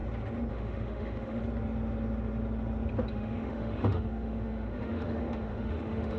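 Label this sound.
excavator engine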